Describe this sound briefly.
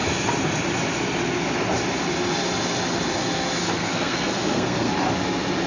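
Kobelco SK200 excavator's diesel engine running steadily, an even continuous noise with a few faint clicks, on freshly repaired common-rail injectors.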